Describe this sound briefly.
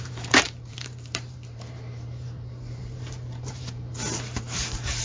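Cardboard shipping box being pulled open by hand: flaps and paper scraping and rustling, with a few sharp knocks of cardboard.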